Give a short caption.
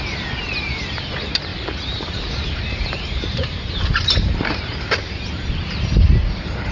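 A large flock of birds calling all at once, a dense chatter of short chirps and squeaks.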